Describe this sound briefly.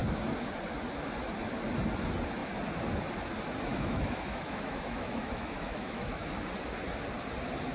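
Ocean surf washing over the tide-pool rocks, a steady rush, with gusts of wind buffeting the microphone now and then.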